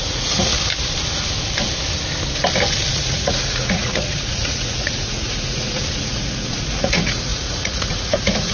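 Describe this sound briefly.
Lamb chops sizzling on the grate of a charcoal kettle grill: a steady frying hiss with scattered sharp pops and clicks throughout.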